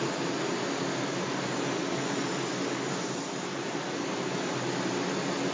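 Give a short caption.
Steady rushing hiss of compressed air from an automotive paint spray gun spraying a car door, over the constant drone of the paint booth's ventilation fans.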